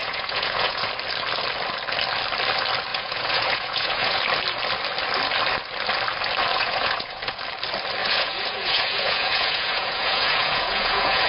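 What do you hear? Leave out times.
Garlic and red sauce sizzling in a nonstick frying pan while being stirred with a wooden spatula, a steady crackle throughout.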